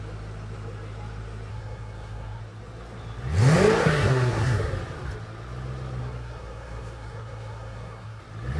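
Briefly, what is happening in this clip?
Koenigsegg Agera RS twin-turbo V8 revved in short blips while standing in neutral.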